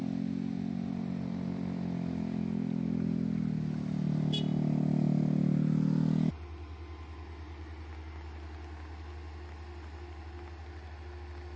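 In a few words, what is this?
truck engine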